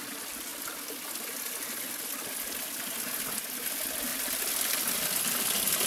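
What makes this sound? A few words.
water fountain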